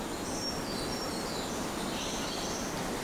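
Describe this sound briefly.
Nature ambience fading in.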